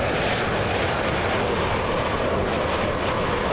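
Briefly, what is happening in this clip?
Jet airliner engines running as the plane passes close by: a loud, steady rush with a faint, slowly shifting pitch.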